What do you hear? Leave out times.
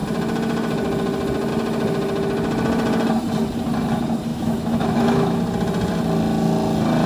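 Excavator-mounted vibratory pile driver shaking a timber house pile into the ground: a steady, even drone over the excavator's diesel engine, with no separate hammer blows.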